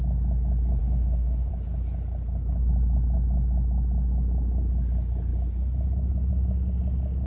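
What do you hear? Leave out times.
Boat engine running steadily with a deep, low hum.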